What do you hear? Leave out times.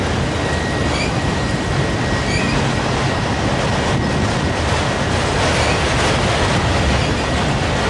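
Freight train of autorack cars rolling past close by: a steady rumble of steel wheels on rail, with a thin, steady high-pitched tone running over it and a few faint ticks.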